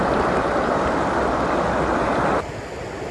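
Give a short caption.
Mountain stream water rushing over rocks in a steady rush.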